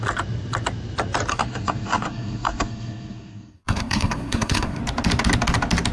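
Rapid, irregular clicking like typing on a keyboard. The clicks come sparser for about four seconds, stop for a moment, then come back denser and brighter.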